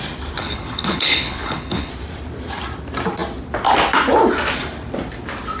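Dishes and a knife being handled: a sharp clack about half a second in, then lighter knocks and rustles against a paper plate and foil pan, with a busier cluster of clatter around three and a half seconds in.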